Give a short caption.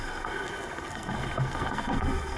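Muffled underwater ambience picked up through a camera housing: a steady wavering hum and noise, with scattered clicks and a few louder knocks.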